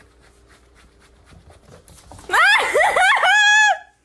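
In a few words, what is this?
footsteps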